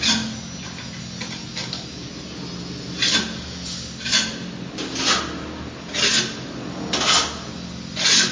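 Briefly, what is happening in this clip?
A small metal blade scraping short strokes along the tile edges and joints of a shower niche, clearing mortar.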